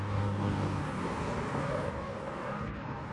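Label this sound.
vehicle engine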